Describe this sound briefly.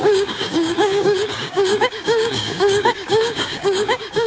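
Inuit throat singing (katajjaq).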